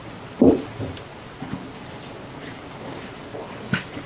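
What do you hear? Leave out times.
Rocket-propellant grain and 3D-printed mold being handled on a tabletop.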